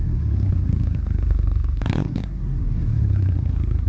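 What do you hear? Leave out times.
Kawasaki W800's air-cooled parallel-twin engine idling steadily, heard close to its silencers.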